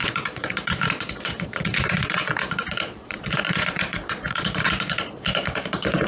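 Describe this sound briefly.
Mechanical keyboard fitted with stock, factory-lubed Gateron Oil King linear switches (55 g) and PBT keycaps, in a lightly foam- and tape-modded ID67 v2 board, being typed on in quick runs of keystrokes with brief pauses.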